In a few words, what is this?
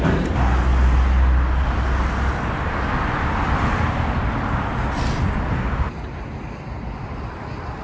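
traffic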